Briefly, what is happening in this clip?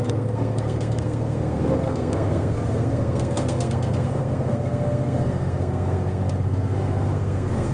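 Diesel engine of a KL-JP252NAN (Nissan Diesel JP) non-step city bus running under way, heard from inside, with a steady low drone.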